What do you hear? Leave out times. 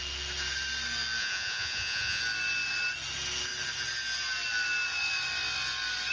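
Cordless brushless angle grinder cutting into the old steel seal ring on a truck flywheel, a steady high whine over a grinding hiss.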